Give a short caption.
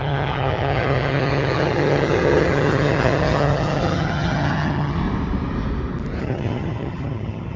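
An airliner flying past.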